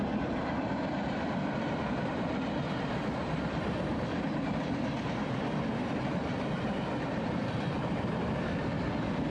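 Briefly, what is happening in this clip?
Freight train cars (boxcars and flatcars) rolling past at close range, their steel wheels clattering steadily on the rails in a loud, even noise.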